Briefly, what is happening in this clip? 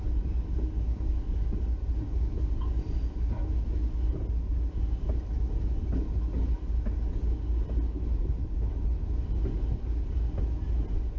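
Locomotive rolling along the track with a loud, steady low rumble.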